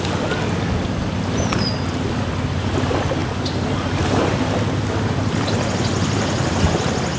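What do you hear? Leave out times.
Small lake waves lapping along the sandy shore, with wind on the microphone and a steady low drone underneath. A few short bird chirps come through.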